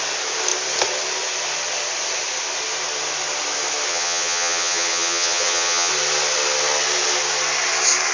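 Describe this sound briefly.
A small motor running with a steady whir and a low hum. A few light clicks come through.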